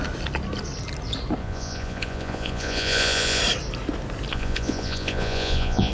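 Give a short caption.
Rooster crowing.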